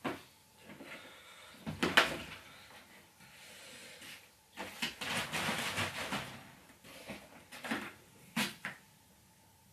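Knocks and clatter of a plastic fuel jerrycan being handled and tipped over a moped's fuel tank: a few sharp knocks with a rustling, scraping stretch in the middle, then quiet near the end.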